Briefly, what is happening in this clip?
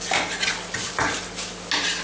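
Spaghetti being stirred and tossed in a frying pan: a utensil scrapes and clatters against the pan in about seven uneven strokes, over a steady low hum.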